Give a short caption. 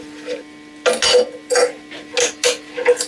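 Irregular metallic clanks, knocks and scrapes of a heavy steel machine vise and hold-down clamps being set down, slid and bolted onto the steel table of a homemade milling machine.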